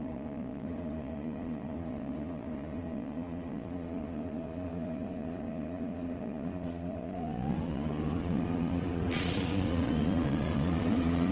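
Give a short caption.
MAN Lion's Classic city bus with a MAN E2876 CNG engine and Voith DIWA automatic gearbox, heard from inside: idling with a steady tone.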